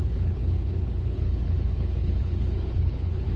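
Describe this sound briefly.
Scania single-deck bus heard from inside the passenger saloon while under way: a steady low engine and drivetrain rumble.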